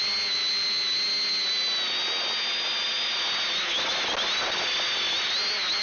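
Quadcopter's electric motors and propellers whining, a high pitch that wavers as the motor speeds change, over a steady hiss.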